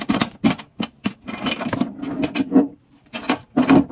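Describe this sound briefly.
A small metal cash box being handled: scattered taps, knocks and scrapes, with rustling, as it is lifted, turned over and set back down on a table.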